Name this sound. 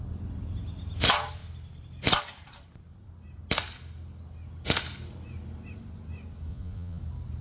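BB pistol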